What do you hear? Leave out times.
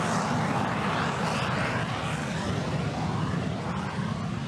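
Soko G-2 Galeb's Rolls-Royce Viper turbojet running as the jet taxis past on grass: a loud, steady jet whine and rush.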